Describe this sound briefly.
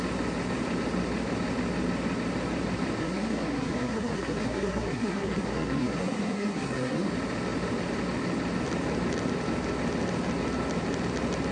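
Heavy diesel tractor-trailer engine running at a steady idle-like drone while the rig backs slowly.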